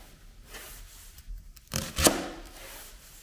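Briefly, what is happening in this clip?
Kitchen knife cutting a leek into pieces on a wooden cutting board.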